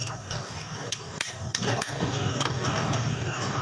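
Small hammer tapping a screwdriver against the crimped metal rim of a car horn, a handful of sharp metallic taps in the first two seconds, to bend the edge open and free the diaphragm plate.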